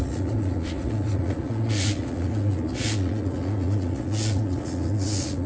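Thin baklava phyllo sheets rustling and crinkling as they are rolled tightly by hand, with a few brief scratchy rustles over a steady low hum.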